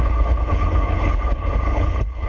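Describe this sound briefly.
Wind noise on the microphone of a bike-mounted camera as a road bike descends at high speed: a steady heavy rumble with a faint steady whistle above it.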